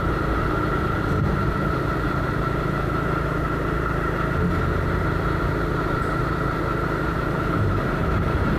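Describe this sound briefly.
Motor scooter running steadily along the road, its engine and road noise mixed with a low rumble of wind on the microphone and a steady high whine.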